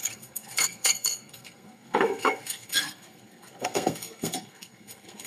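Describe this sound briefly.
Metal spoon clinking and scraping against a ceramic bowl and a glass bowl as minced onion and mayonnaise are spooned into flaked tuna.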